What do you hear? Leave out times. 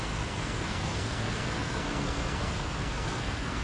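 Road traffic on a multi-lane road below: a steady rumble of passing cars and motorcycles.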